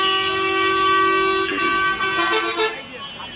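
A vehicle horn sounding one long steady note for about three seconds, then stopping.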